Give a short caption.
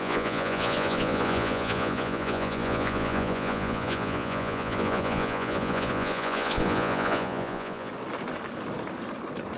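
Mongoose Tyax mountain bike rolling fast down a rutted dirt track.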